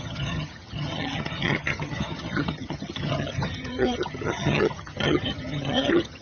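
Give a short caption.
A herd of pigs and piglets grunting and squealing as they feed, with many short chewing and rooting noises.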